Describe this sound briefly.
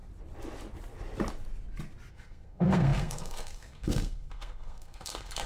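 Cardboard trading-card box handled and opened by hand.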